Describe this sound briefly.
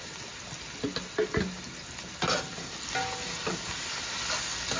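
Sliced onions and garlic frying in oil in an aluminium pot, sizzling, while being stirred, with short scrapes and knocks against the metal.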